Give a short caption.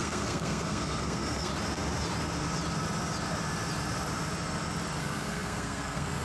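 Ferryboat's engine running steadily, heard from the open deck over churning water.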